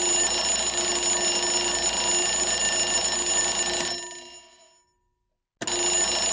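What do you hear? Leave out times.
Twin-bell alarm clock ringing in repeated bursts.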